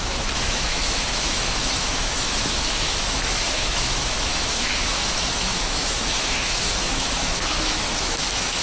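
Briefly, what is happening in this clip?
Steady rain on wet stone paving.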